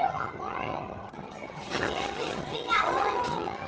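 Several young children talking and calling out at once, their high voices overlapping in a lively babble.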